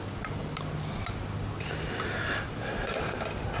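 A few light, sharp clicks, four of them in the first second or so and two more near the end, with a faint rustle between: small metal and packaging items being handled on a rock.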